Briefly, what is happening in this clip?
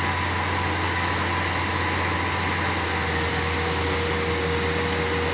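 Hydraulic excavator's diesel engine running steadily with a steady whine while it loads dirt into a dump truck.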